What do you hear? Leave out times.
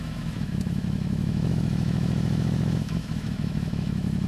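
Yamaha YZF-R1's crossplane inline-four engine through a MIVV carbon exhaust, heard from the rider's seat at low road speed.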